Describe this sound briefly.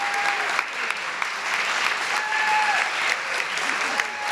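Congregation applauding steadily after a handbell piece.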